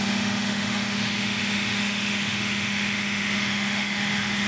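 Raven ultralight's Rotax 503 two-stroke twin engine running steadily at a low, even speed with the propeller turning, as the plane taxis on grass before takeoff.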